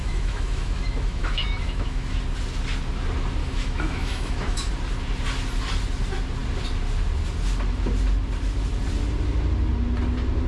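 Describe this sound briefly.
Double-decker bus heard from its upper deck: a steady low engine rumble with scattered rattles and knocks from the body.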